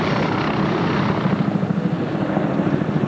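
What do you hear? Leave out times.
Bell AH-1 Cobra attack helicopter flying past, its two-blade main rotor beating.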